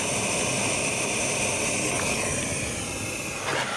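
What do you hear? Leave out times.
Gas soldering torch flame hissing steadily as it heats a gold bangle to a glow.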